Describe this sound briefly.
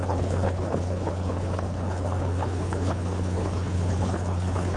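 Volvo Penta D9-575 marine diesel driving the boat under way, a steady low drone with wind on the microphone.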